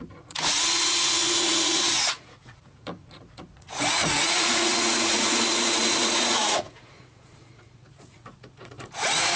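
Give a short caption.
Cordless drill-driver driving screws into plywood.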